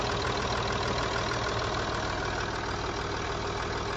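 Ford Territory's 2.7 TDCi V6 diesel engine idling steadily, with the replacement alternator charging the battery at about 14.4 volts.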